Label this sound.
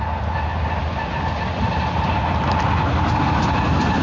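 freight train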